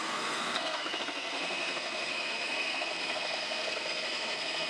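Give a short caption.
Hole saws cutting through metal in drill presses.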